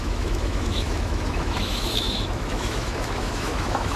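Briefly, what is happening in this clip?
Shallow creek water running over stones, with a low wind rumble on the microphone.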